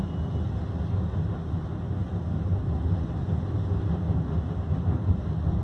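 Cat 980M wheel loader's diesel engine working under load as it raises its bucket over a tipper truck: a steady low rumble.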